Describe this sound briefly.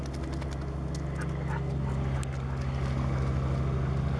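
A dog splashing as she wades and trots through shallow river water, over a steady low motor-like hum that does not change.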